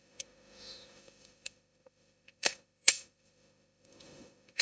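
A few scattered sharp clicks and taps in near quiet, the loudest a little after three seconds in.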